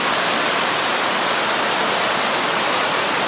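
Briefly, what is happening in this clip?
Mountain valley stream rushing and splashing over rock slabs in small cascades: a steady, unbroken rush of white water.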